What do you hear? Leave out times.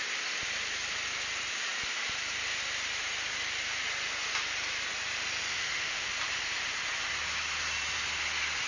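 Several battery-powered Tomy Plarail toy trains running on plastic track: a steady high whirring of their small motors and gears, with wheels rattling over the rail joints. A few faint clicks sound along the way.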